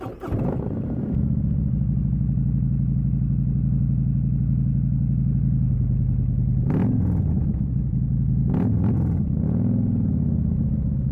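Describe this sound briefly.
Harley-Davidson Road Glide's Milwaukee-Eight V-twin running through a D&D Billet Cat exhaust, with a prototype Andrews cam.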